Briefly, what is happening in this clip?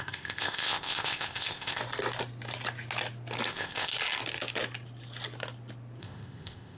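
Plastic wrapping being crinkled and torn, in two long spells of handling.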